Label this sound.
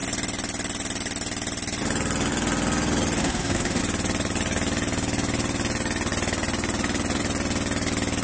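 boat engine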